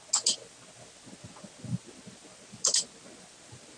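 Two faint double-clicks of a computer mouse, one about half a second in and one near three seconds in, over near silence.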